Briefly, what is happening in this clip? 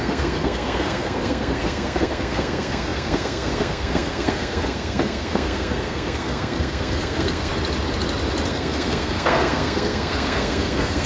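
Freight train of tank cars, covered hoppers and boxcars rolling past.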